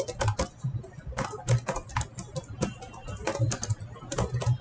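Typing on a computer keyboard: irregular keystroke clicks, some coming in quick runs.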